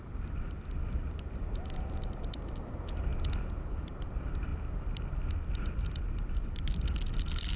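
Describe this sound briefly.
Strong storm wind buffeting the microphone, a heavy, uneven rumble, over the steady wash of breaking surf, with scattered sharp ticks throughout.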